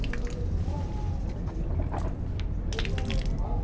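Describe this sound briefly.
Water scooped from a concrete tank with a plastic bowl and splashed out in several short pours.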